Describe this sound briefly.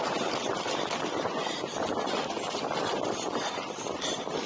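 Mountain bike descending a dry dirt trail, heard from a helmet-mounted camera: a steady rush of tyres and air with constant small clicks and rattles from the bike over the bumps.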